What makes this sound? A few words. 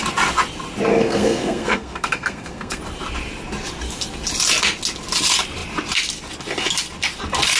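packaging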